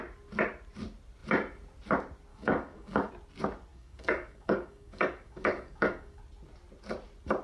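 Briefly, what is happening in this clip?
Knife chopping shredded cabbage on a wooden tabletop.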